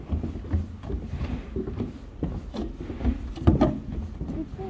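Footsteps on the planks of a wooden boardwalk, an irregular run of knocks, the loudest a little past halfway.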